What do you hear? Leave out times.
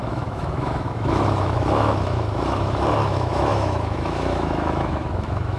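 Royal Enfield Himalayan's single-cylinder engine running steadily as the motorcycle rides over a dirt track.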